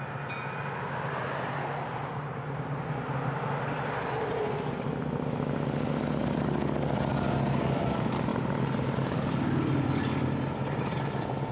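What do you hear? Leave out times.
EMD F-unit diesel locomotive passing close by under power, its engine running with a steady drone and a higher whine.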